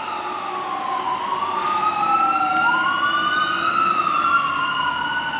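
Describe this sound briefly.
2007 Spartan Gladiator fire engine's engine running.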